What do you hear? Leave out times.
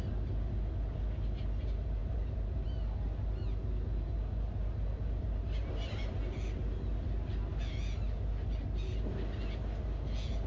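Steady low drone of a passenger ferry's engine.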